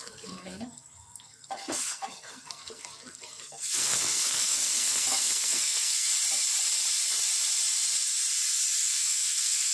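Green kheema cooking in an open pressure-cooker pot on a gas burner, a wooden spoon stirring it with light scraping. About four seconds in, a loud steady hiss starts abruptly and runs until it cuts off suddenly at the end.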